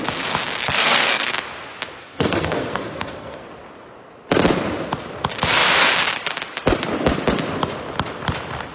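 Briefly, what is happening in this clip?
A 144-shot consumer fireworks battery firing continuously: a rapid run of sharp launch bangs and burst reports.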